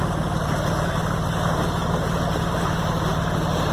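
A ship's engine running with a steady low drone.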